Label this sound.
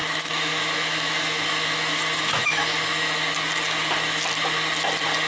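feather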